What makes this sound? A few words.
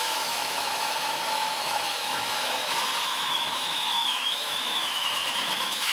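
sledgehammer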